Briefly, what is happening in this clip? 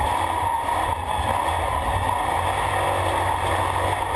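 Off-road race vehicle's engine running steadily while driving on a dirt road, heard loud from inside the roll-caged cockpit.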